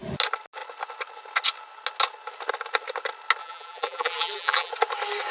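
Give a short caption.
A hand mixing flour and water into a shaggy dough in a glass bowl.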